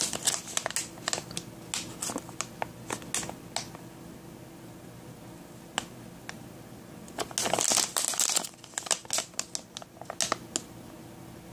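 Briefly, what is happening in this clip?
Plastic blind-bag mini pack crinkling as it is handled and torn open, in bursts with quiet pauses between.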